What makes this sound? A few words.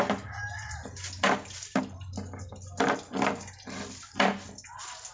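rooster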